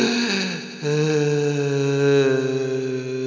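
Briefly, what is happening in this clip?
Low human voices chanting a long, held 'ahm' drone in the manner of a mantra.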